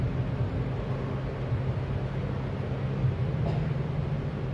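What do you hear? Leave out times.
A steady low hum under even background noise.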